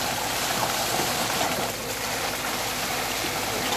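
A machine's engine running steadily as fresh concrete is poured into retaining-wall formwork, with a continuous rushing sound of the wet concrete flowing down into the forms.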